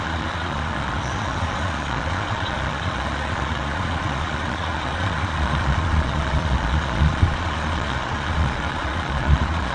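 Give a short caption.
Diesel railcar engine throttling up as the train pulls away from the platform.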